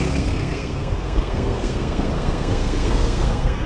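Dense road traffic heard at close range from a bicycle filtering between vehicles: the engines of cars, a truck and a bus running close by in a steady, loud rumble.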